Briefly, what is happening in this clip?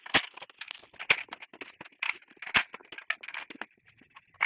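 Irregular metallic clinks and knocks of hand tools and steel steering-rack parts being handled.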